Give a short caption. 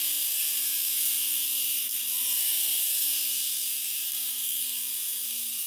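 Kawasaki Z900's inline-four engine through a MIVV MK3 slip-on exhaust, held at high revs with a steady note that slowly sinks in pitch.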